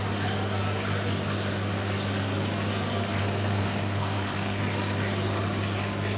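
Aquarium pump humming steadily, with a constant hiss of moving water.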